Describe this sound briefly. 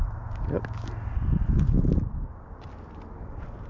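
Footsteps on pavement over a steady low rumble.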